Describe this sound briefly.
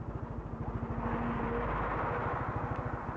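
Yamaha NMAX scooter's single-cylinder engine running while riding, a rapid, even putter.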